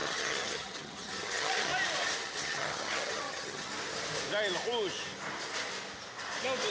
Hatotzeret 158 Jerusalem, Abady factory - Night shift in cookies factory - Abady
This is the sound of machines for cookies packaging and people working in the factory of Abady, a known cookies company in Israel.